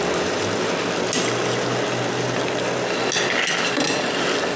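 Water boiling in a stainless steel saucepan, with light clinks of a metal mesh strainer against the pot as boiled hook baits are scooped out: one about a second in and a few more near the end.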